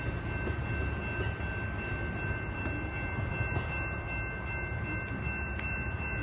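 EXO commuter train pulling away down the track, a steady low rumble. A steady high-pitched ringing tone runs over it.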